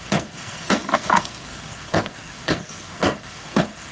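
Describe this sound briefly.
Steady chopping on bamboo with a blade.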